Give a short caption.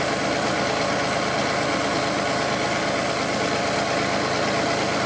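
An engine idles steadily under the steady rush of a gas torch heating a steel loader-arm pivot.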